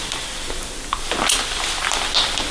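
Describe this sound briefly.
A string of short, faint clicks and small knocks, irregularly spaced, over a quiet room background.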